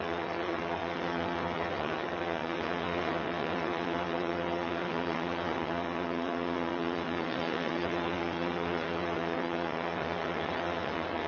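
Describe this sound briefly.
Piper Super Cub floatplane's piston engine and propeller running, a loud, even drone with small shifts in pitch.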